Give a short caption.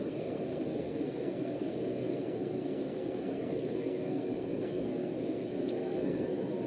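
Steady cockpit drone of a Beechcraft King Air 200GT in flight on approach: its twin PT6A turboprop engines and propellers, with airflow noise.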